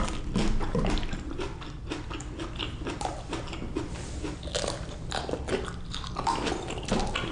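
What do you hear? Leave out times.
Close-miked biting and chewing of red grapes by two people: a continuous run of small crunches and clicks.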